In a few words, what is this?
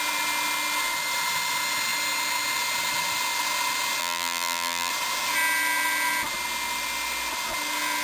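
CNC milling machine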